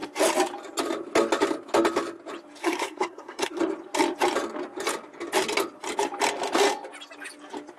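Irregular metallic clattering and rattling of a flexible metal chimney liner being bent and worked down into the flue collar of a wood stove insert, over a steady low hum.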